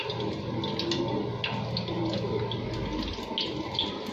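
Roti cutlets shallow-frying in oil in a covered pan on a low flame: a steady quiet sizzle with scattered small pops of oil.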